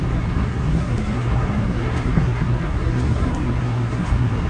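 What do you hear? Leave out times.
Steady low hum of background room noise, with a few faint rustles as fingers work through hair.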